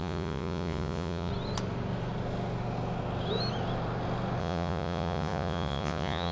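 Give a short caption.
A steady low mechanical hum.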